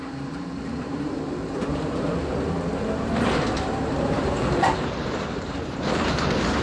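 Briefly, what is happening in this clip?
Interior of an Iveco Socimi 8820 trolleybus: a steady electric hum with a few knocks and rattles.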